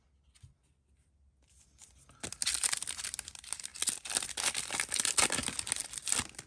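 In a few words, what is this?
card pack wrapper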